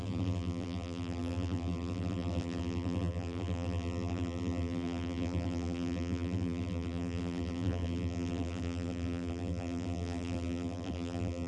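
Ship's diesel engine running with a steady low drone, holding two deep tones without change.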